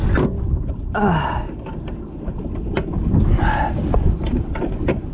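Wind buffeting the microphone on an open boat, a steady low rumble. A sharp knock comes near the start, with a few lighter clicks and two short rushing noises, one about a second in and one near the middle.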